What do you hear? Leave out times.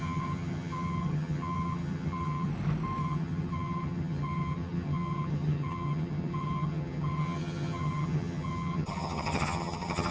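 Reversing beeper sounding a steady run of evenly spaced beeps over a steady heavy-vehicle engine rumble.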